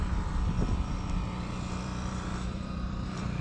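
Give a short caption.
An engine running steadily in the background, with wind rumbling on the microphone.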